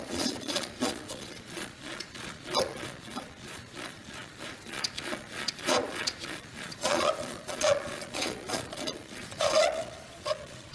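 Model railway wagon's wheels rolled back and forth by hand over a dry paper towel laid on the track, a repeated faint rubbing with small clicks. This is the drying step, wiping methylated spirits off the freshly cleaned wheels.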